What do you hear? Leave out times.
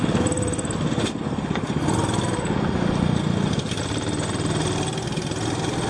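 Small go-kart engines running, revving up and easing off again and again as the karts accelerate out of the corners and pass by.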